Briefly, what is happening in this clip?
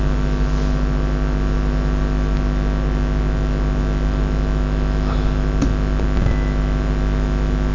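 Steady mains hum and hiss from an idle recording microphone.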